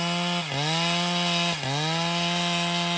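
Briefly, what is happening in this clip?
Stihl MS 881 two-stroke chainsaw at full throttle, cutting through a large log, with its revs dipping briefly several times.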